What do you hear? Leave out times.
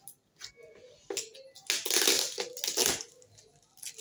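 Cardboard box being opened and handled by hand, with scattered taps and scrapes.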